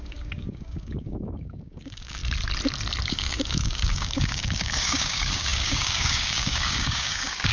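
Pieces of fish going into a pan of hot oil and frying with a loud sizzle; the sizzle starts about two seconds in and grows louder about five seconds in.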